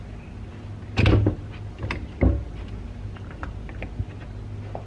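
Metal parts of a double-spool hydraulic control valve being handled as a washer is pushed at a spool end: two sharp knocks about a second apart, then a scatter of lighter clicks. A low steady hum runs underneath.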